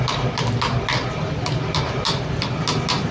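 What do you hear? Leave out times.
Plastic spoon clicking and scraping against a plastic bowl as food is stirred and mashed in it.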